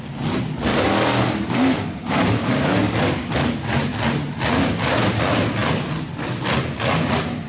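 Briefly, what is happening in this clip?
Monster truck engine revving in a quick, uneven series of loud throttle blips.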